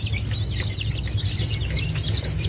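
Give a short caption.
A brooder full of young chicks peeping continuously, many short high chirps overlapping each other, over a steady low hum.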